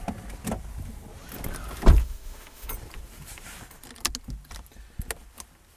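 Car door shutting with a heavy thump about two seconds in, heard from inside the cabin, followed by rustling and several sharp clicks as the occupants settle in.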